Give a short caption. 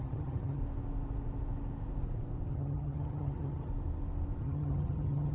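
Freightliner Cascadia semi truck heard from inside the cab on a steep downhill grade: a steady low engine and road drone with the engine brake working.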